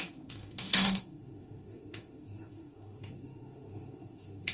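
Steel scissors snipping and cracking at the hard, horned shell of a water caltrop (ling kok). There are a handful of sharp clicks and crunches; the loudest and longest comes about a second in, and lighter snips follow.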